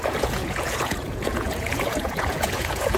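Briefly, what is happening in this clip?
Shallow seawater sloshing and splashing around a toddler's feet as he wades through it, with many small splashes over a steady wash of water.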